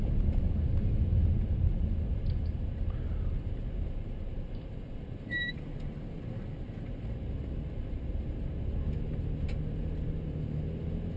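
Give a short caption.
Toyota Sienna minivan driving, heard from inside the cabin: a steady low engine and road rumble.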